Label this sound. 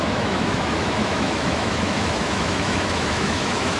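water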